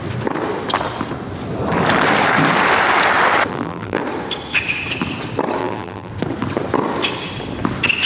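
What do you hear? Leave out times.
Tennis rally on a hard court: sharp pops of racket strings on the ball and ball bounces at irregular intervals, with short high squeaks.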